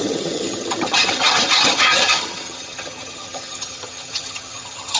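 A cluster of short scraping, rasping noises from about a second in, as fries and sausage are moved about in a pulled-out air fryer basket. The noises die down after a second or so, leaving a faint low steady hum and a couple of light clicks.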